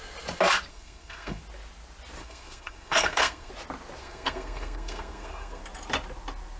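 A few separate knocks and clinks, two close together about three seconds in, as a plastic compartment box of copper washers is reached for and picked up off a workbench.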